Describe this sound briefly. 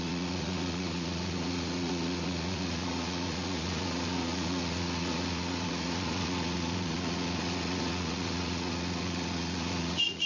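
1974 Toyota Corolla's four-cylinder engine running steadily on its carburetor, brought back to life after some 25 years standing unused.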